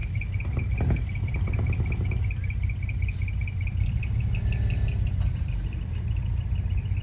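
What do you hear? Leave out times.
Truck engines idling and crawling slowly, a steady low rumble.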